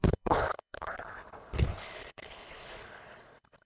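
A golf iron strikes the ball with a sharp crack at the very start, followed by a few more quick, sharp sounds in the first second and a fuller one near the two-second mark, then faint outdoor noise that fades away.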